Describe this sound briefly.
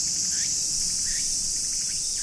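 Forest ambience: a steady, high-pitched insect chorus.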